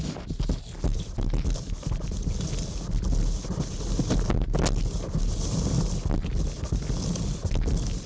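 Handling noise from a microphone being hauled up out of a borehole: a continuous low rumble from the microphone and its cable rubbing along the bore, with scattered knocks and one sharp knock about four and a half seconds in.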